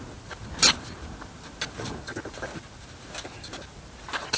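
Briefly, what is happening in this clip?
A quiet garage with a few sharp clicks and taps of tools and parts being handled.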